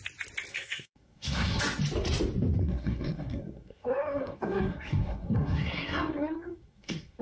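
A domestic cat meowing about four seconds in, amid rustling and knocks.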